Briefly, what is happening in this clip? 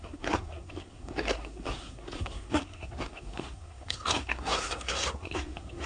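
Close-miked eating sounds: a person chewing raw cucumber and beef foot.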